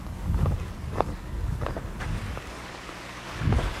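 Someone moving through brushy undergrowth: a few short sharp snaps of twigs or branches over an uneven low rumble of wind and handling on the microphone, which swells briefly near the end.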